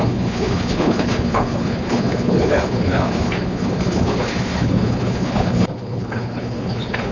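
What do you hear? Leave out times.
Steady low hum of a fishing boat's motor, under a hiss of wind and sea.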